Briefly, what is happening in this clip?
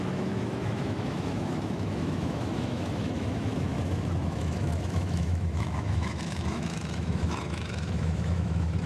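A pack of hobby stock race cars running on a dirt oval, several engines together.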